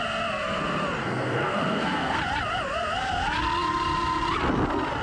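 Five-inch FPV quadcopter's Hypetrain 2306 2450kv brushless motors spinning 4.8-inch props, picked up by a mic on board: a loud whine whose pitch swoops up and down with the throttle, with a quick wavering in the middle and a short loud burst about four and a half seconds in.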